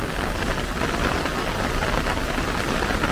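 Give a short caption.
Steady rain falling and pattering on nearby surfaces.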